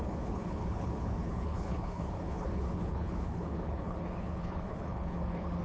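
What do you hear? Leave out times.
Singapore MRT train running at steady speed, heard inside the carriage: a continuous rumble of steel wheels on the rails with a steady hum over it.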